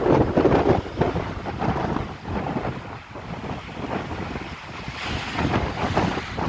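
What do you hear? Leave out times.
Gusty wind blowing across the microphone, surging and easing irregularly.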